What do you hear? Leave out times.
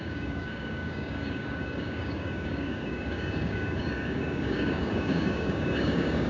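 A grade-crossing bell ringing steadily.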